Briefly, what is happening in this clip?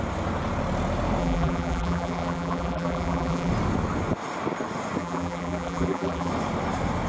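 Dump truck's diesel engine running as the raised tipper body unloads its load of dirt onto the ground.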